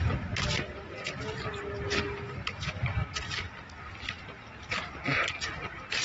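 Footsteps on the dust-covered top of a brick kiln: faint, irregular scuffs and clicks about one or two a second, the loudest about five seconds in.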